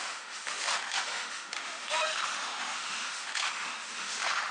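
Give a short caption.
Ice hockey play on an outdoor rink: skate blades scraping across the ice, with frequent sharp clacks of sticks on the puck and boards, and indistinct players' voices.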